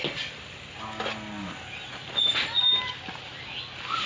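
Animal calls: a short low call with a slightly falling pitch about a second in, then louder, higher-pitched calls near three seconds. A sharp knock comes right at the start.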